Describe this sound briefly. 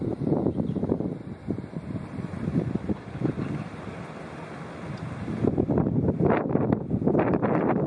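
Wind buffeting the microphone in gusts.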